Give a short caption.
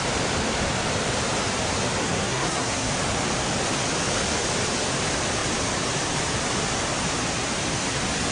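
Steady rushing water of the Presque Isle River's rapids and Manido Falls, an even, unbroken rush with no lulls.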